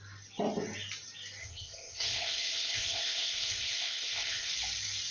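Water pouring in a steady stream from a steel container into curry simmering in a karai, starting about two seconds in, after a brief clink near the start.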